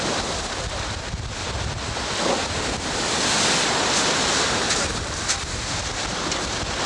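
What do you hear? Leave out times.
Sea surf breaking and washing at the shoreline in repeated surges, with wind buffeting the microphone.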